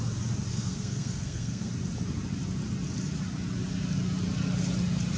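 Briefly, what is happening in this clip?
Steady low rumble with a faint hiss over it, unchanging throughout.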